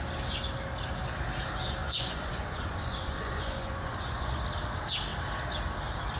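A few short, high bird chirps, the clearest about one and a half seconds in and again about four and a half seconds in, over a steady low rumble.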